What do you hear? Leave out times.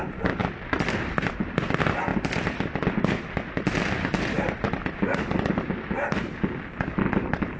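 New Year fireworks going off many at once: a dense, unbroken stream of crackles and bangs.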